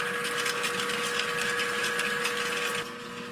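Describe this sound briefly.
Steady machine hum holding several fixed tones.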